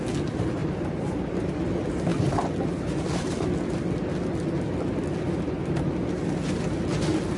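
Cardboard box and plastic wrapping handled as a plastic-wrapped inline duct fan is lifted out of its box, with a few short knocks, the loudest about two seconds in. A steady low hum runs underneath.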